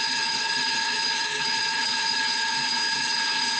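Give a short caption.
Electric drill running steadily under load as its bit drills out a broken-off heat riser bolt in a manifold, a constant whine that sags slightly in pitch late on as the bit bites harder.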